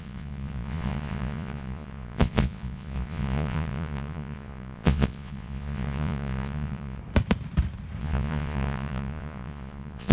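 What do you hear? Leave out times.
Aerial firework shells bursting in a display.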